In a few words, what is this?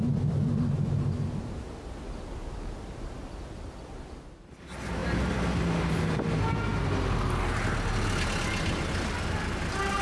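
traffic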